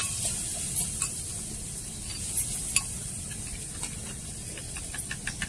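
Spoon ticking and scraping in a small bowl as ground spices are stirred into water, over a faint steady sizzle of potatoes frying in oil in a wok.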